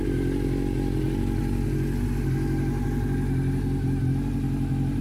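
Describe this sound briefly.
Honda CB400 Super Four's 399 cc inline-four engine idling steadily in neutral.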